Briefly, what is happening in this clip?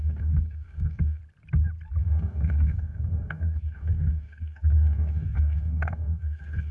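A cedar-framed, cloth-covered sliding-seat rowing wherry under way: water rushing along the hull and oars working in their oarlocks, with scattered sharp clicks over a steady low rumble.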